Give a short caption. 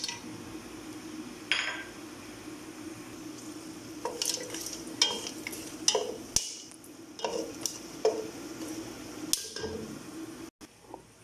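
A few clicks and knocks as whole spices (cinnamon bark, cardamom pods, bay leaves, dried lemons) are tipped into hot oil in a non-stick pot.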